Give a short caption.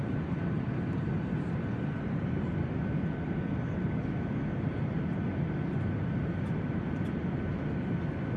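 Steady cabin noise of a jet airliner at cruise: an even roar of engines and airflow, with a thin steady high whine running through it.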